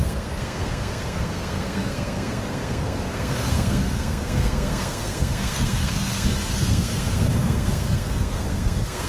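Sea blowhole in a coral-rock shore spouting seawater, a rushing hiss of spray that swells up several times over the steady wash of surf. Heavy wind rumble on the microphone runs underneath.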